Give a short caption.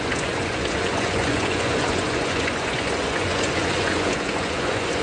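Heavy rain drumming steadily on a corrugated metal roof, a dense even patter with a few slight dips in level.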